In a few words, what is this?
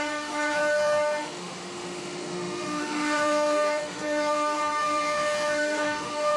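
CNC router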